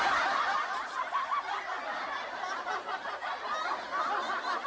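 Many people laughing at once in a dense, continuous chorus of chuckles and giggles that slowly gets quieter.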